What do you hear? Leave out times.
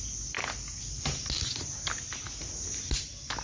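Steady high-pitched drone of insects, with scattered sharp clicks and knocks from the pheka (Oroxylum) branches and long pods being handled. There are a few faint short calls.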